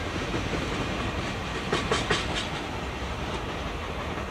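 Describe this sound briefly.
Freight train of container flat wagons rolling away over the track: groups of clickety-clack as wheel sets cross rail joints, over a low rumble that fades steadily as the train draws off.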